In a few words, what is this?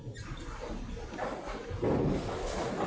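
bowling alley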